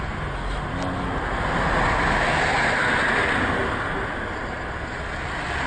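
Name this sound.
traffic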